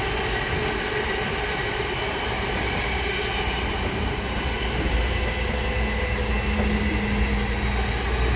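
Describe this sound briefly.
Tokyo Metro 05 series subway train running, its permanent-magnet synchronous traction motors and inverter giving a steady whine of several held tones over the rumble of the wheels.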